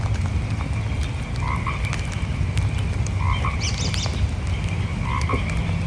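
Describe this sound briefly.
A chorus of frogs croaking.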